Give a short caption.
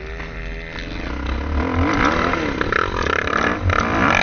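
Dirt bike engine heard close up from the rider: low, uneven running with scattered clanks and knocks as the bike moves off slowly.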